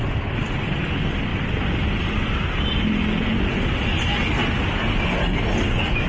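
Road traffic passing close by: jeepney, car and bus engines running, with tyre noise as a steady rumble that grows a little louder near the end.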